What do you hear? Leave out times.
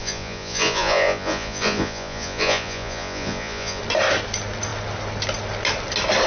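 A metal spoon scraping and knocking against a nonstick kadai as onions and capsicum are stirred in a sauce just thickened with cornflour slurry.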